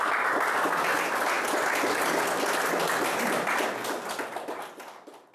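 An audience applauding, a dense crowd of hand claps that fades out over the last couple of seconds.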